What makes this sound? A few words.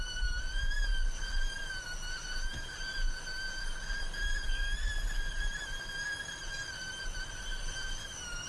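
whistle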